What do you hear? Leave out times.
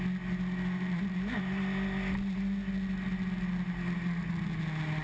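Honda CBR954RR Fireblade's inline-four engine running under way. Its pitch swells and dips with the throttle, with several quick dips and rises as the rider rolls off and back on, over steady wind rush.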